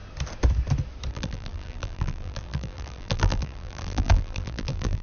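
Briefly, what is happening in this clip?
Typing on a computer keyboard: irregular runs of keystrokes, over a low steady hum.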